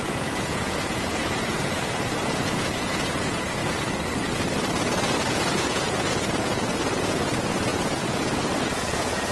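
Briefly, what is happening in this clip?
Jet engines of a formation of fighter aircraft running at taxi power: a steady roar with faint, thin high whine tones and no break.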